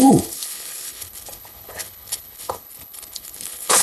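Chopped broccoli, cucumber and carrot sizzling in a hot frying pan, the sizzle slowly dying down with a few light knocks of pieces against the pan. About four seconds in, the sizzle suddenly comes back loud as more vegetables go into the pan.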